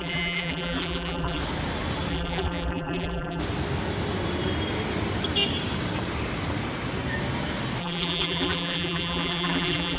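Dense city road traffic: a steady wash of engines and tyres, with car horns sounding up to about half a second in and again for the last two seconds. A sharp click comes about five and a half seconds in.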